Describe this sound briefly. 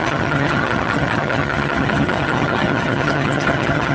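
Kubota RT155 walking tractor's single-cylinder diesel engine idling steadily, with a rapid, even chugging beat.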